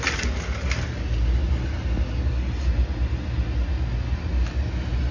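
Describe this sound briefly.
A GE stackable washer, set to spin but not draining, running with a steady low hum, with sharp clicks and knocks scattered through; the first several come in quick succession as a flat blade pries at the tabs of the cabinet panel.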